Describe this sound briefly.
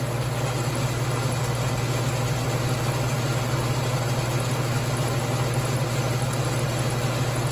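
Logan lathe running steadily with a cutter in its spindle, milling a flat on a workpiece held in a collet block in the milling attachment while it is fed slowly by hand. A constant low hum sits under a broad, even hiss of the machine and the cut.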